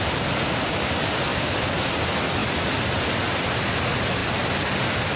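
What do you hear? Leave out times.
Floodwater rushing, a steady even wash of noise.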